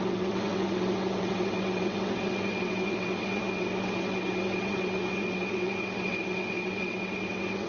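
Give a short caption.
Metal lathe starting up and running steadily while the tool takes a light clean-up cut on the inside edge of a steel plate.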